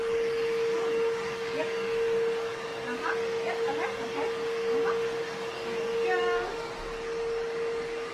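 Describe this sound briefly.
Household vacuum cleaner switched on and running with a steady whine.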